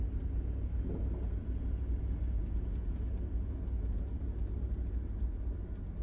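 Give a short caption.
A car driving on the road, heard from on board: a steady low engine rumble mixed with road and wind noise.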